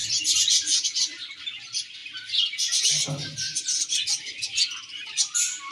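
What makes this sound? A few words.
budgerigar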